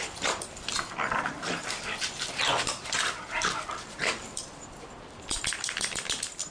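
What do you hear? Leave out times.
Several dogs growling in short bouts as they play-fight.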